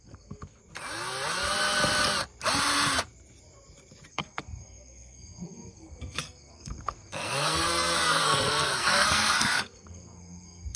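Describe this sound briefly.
Black & Decker cordless drill, running on its newly fitted LiFePO4 battery pack, drilling holes through a thin sheet.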